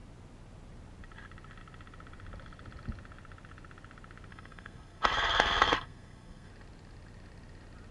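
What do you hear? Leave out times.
AK-style airsoft rifle firing two full-auto bursts of rapid shots.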